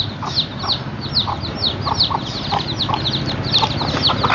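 Chickens calling: a rapid run of short, high, falling peeps, several a second, with occasional lower clucks that grow louder near the end.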